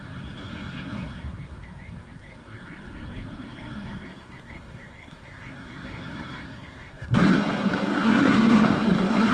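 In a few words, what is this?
engine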